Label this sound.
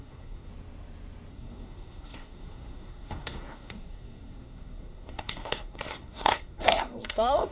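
plastic bottle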